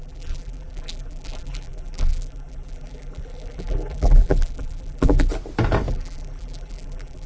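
Trading cards being handled on a tabletop: light clicks and taps as the card stack is picked up and set down, with a few soft thumps about two, four and five seconds in.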